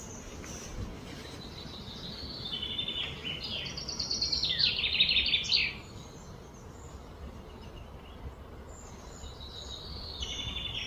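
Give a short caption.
Songbird singing.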